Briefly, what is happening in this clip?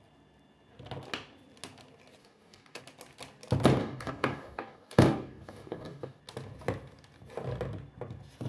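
Clicks, taps and thuds of a multimeter, its test probes and a screwdriver being handled and set down on top of a washing machine.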